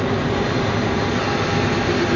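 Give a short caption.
LPKF Protomat S62 PCB milling machine running with a steady drone as its tool head works at the tool rack, mid tool change.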